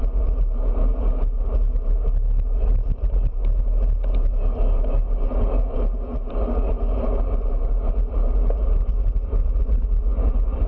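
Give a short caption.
Steady, loud wind rumble on a handlebar-mounted camera's microphone as a road bike rides at speed, mixed with tyre and road noise.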